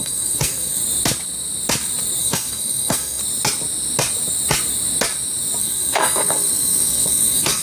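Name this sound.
machete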